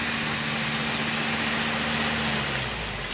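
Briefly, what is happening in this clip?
2007 Hummer H3's 3.5-litre inline-five engine running under load off-road.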